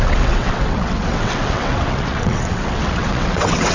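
Wind buffeting the microphone over shallow water lapping around a wading angler, with a brief splash near the end as a hooked snook leaps clear of the surface.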